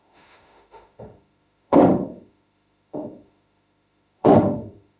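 Dull knocks of a hand and pen tapping against a wall-mounted interactive touchscreen board while writing on it. There are four knocks about a second apart, the second and fourth loud.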